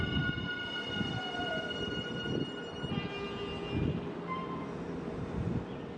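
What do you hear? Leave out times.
Nankai electric commuter train pulling into a station platform: wheels rumbling on the rails while the traction motors whine down in pitch as it brakes.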